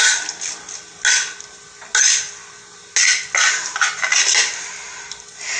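Metal fork clinking and scraping against a plate while stirring and lifting noodles: about a dozen short, sharp, irregular strokes, with a short falling scrape near the end.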